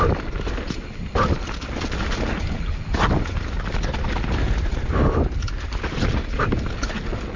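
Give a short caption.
Canyon Torque mountain bike descending a dirt forest trail at speed: a constant low wind rumble on the microphone, with the tyres on dirt and fallen leaves and frequent knocks and rattles from the bike over roots and bumps.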